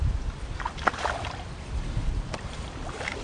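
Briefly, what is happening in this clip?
Wind buffeting the microphone.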